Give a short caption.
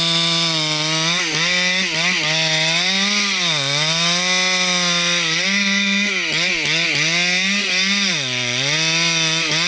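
Stihl 064 two-stroke chainsaw at full throttle, cutting into a redwood trunk.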